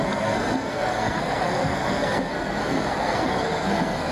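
A semi truck's diesel engine running at low speed over a steady wash of background noise.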